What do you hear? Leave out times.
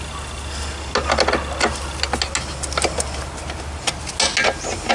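Hand ratchet clicking in short bursts as fasteners are tightened into the mower's underside.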